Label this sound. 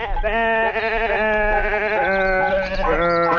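sheep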